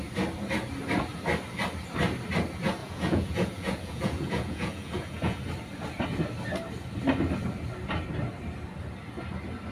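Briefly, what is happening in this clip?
Passenger coach of a steam-hauled heritage train rolling along jointed track: a steady rushing hiss with the wheels clicking and clattering over the rails.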